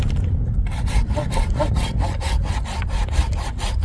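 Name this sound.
hand saw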